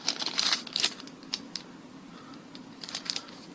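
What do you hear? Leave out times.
Packaging crinkling and rustling in a few short bursts as candy packets are handled and lifted out of an open cardboard box.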